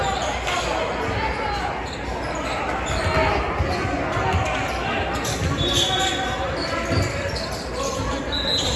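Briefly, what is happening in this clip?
Basketball game in a large gym: a ball bouncing on the hardwood court with scattered sharp knocks, under indistinct chatter from players and spectators, all echoing in the hall.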